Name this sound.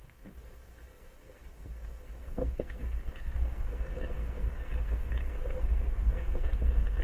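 speargun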